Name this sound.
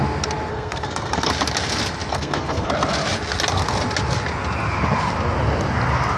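car noise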